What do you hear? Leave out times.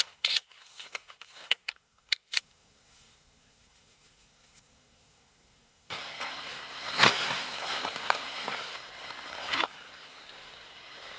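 Metal tent pole sections clacking together in a string of sharp clicks.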